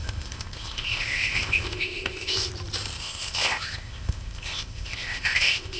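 Metal melon-baller scoop carving balls out of a raw beetroot: two wet scraping passes through the dense flesh, each followed by a low squeak lasting about a second as the scoop turns.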